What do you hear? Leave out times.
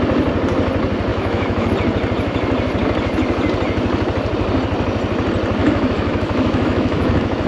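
Motor scooter riding down a steep village road: a steady engine note with fast, even firing pulses under constant wind and road noise.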